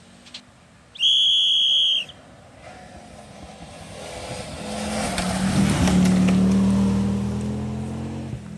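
A loud, steady high-pitched tone lasting about a second, then the Audi Quattro Group 4 rally car's turbocharged five-cylinder engine passing at speed on a gravel stage: it builds to its loudest in the middle, its note changing pitch, and fades as the car pulls away.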